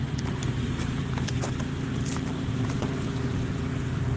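An engine runs steadily with a low hum throughout. A single sharp knock about three seconds in is the loudest sound.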